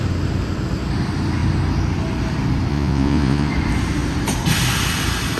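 PATH subway train running with a steady low rumble as it moves through the station. A sudden hiss cuts in near the end and lasts about a second.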